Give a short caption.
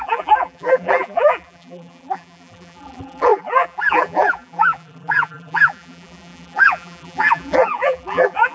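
Dogs barking and yipping in play: rapid bursts of short, high-pitched barks with brief pauses between them.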